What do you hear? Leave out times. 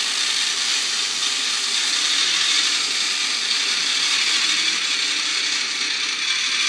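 A can opener running steadily as it cuts around a can lid.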